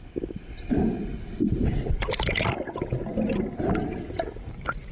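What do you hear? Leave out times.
Muffled underwater water noise on a GoPro in its dive housing: irregular gurgling and swishing over a low rumble as the diver kicks and moves through the water, with occasional knocks.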